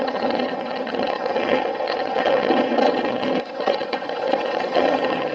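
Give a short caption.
Battery-powered Plarail toy train's small electric motor and plastic gearbox whining steadily as it runs along plastic track, with occasional sharp clicks.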